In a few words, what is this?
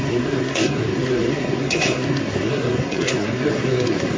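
wok spatula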